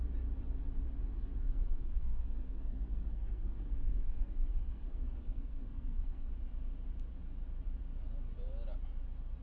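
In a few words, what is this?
minibus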